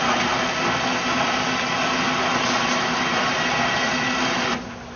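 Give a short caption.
The motorcycle lift's winch motor running steadily as it hoists the bike.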